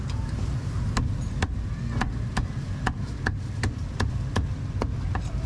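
Cleaver chopping on a chopping block in steady, even strokes, about two a second, over a low street rumble.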